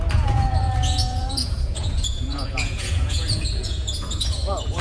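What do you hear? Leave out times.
Basketball game on an indoor hardwood court: the ball bouncing repeatedly, with players' voices in the echoing gym.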